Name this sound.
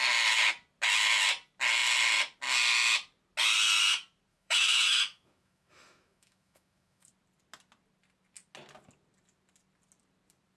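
parrot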